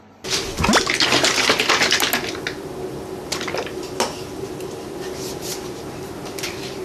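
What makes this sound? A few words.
ice cubes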